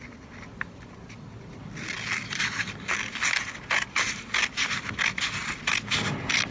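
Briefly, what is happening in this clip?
Scissors cutting through a sheet of printer paper in one long straight cut.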